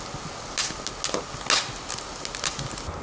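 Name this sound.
wood fire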